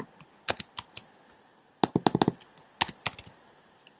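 Computer keyboard keystrokes: a few keys at a time in three short groups, typing new values into number fields.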